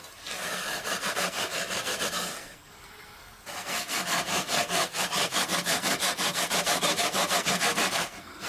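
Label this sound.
hand rubbing carpet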